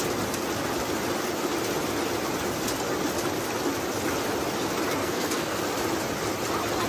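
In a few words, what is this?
rain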